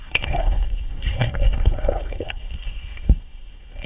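Sea water sloshing and gurgling around a diver's camera as it goes from the surface back under water. There is a sharp click about a third of a second in and a dull knock near the end.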